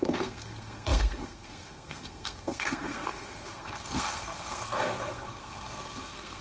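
A plastic bag of soda-lime granules being picked up and rustled over a rebreather's scrubber canister, with a sharp knock about half a second in and a few small clicks.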